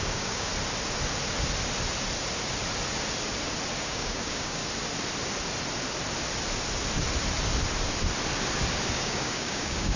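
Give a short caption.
Typhoon weather: a steady hiss of wind and rain.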